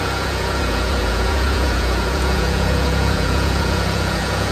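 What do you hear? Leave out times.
1997 Mazda Scrum kei truck's small three-cylinder engine idling steadily.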